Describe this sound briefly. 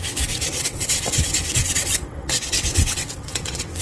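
Wire brush scrubbing a dirty wheel surface with quick, irregular scraping strokes, cleaning it smooth.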